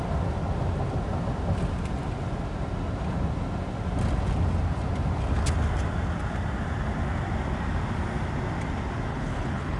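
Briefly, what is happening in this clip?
Road noise of a car driving at highway speed, heard from inside the cabin.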